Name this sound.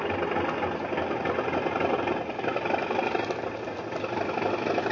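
model train sound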